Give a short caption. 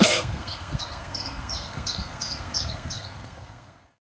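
Small birds chirping in quick short notes over a low outdoor background noise.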